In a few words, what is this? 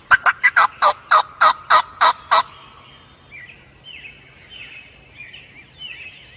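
wild turkey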